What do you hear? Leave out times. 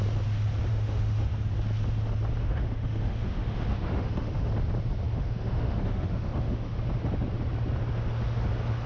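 Boat motor running under way.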